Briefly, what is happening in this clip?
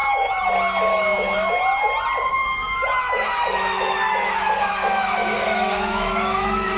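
Several fire engine sirens sounding together.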